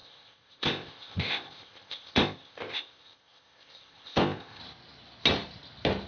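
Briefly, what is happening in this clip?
Chinese cleaver striking a plastic cutting board as garlic cloves are chopped and smashed.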